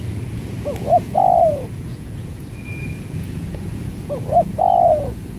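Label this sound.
spotted dove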